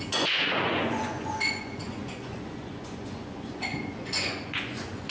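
Pool balls clacking on an 8-ball table: two loud hard hits about five seconds apart, each ringing out briefly, with several lighter ball clicks in between.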